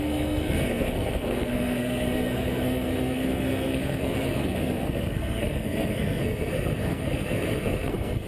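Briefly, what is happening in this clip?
Honda CBR250R's single-cylinder engine under way, heard from the rider's position over a constant rush of wind on the microphone.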